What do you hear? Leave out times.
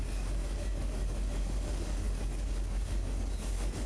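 Freight cars of a Union Pacific mixed freight train rolling steadily past close by, their wheels running on the rails.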